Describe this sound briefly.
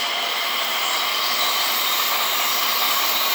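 JR West 227 series electric trains running through a station: a steady rushing hiss.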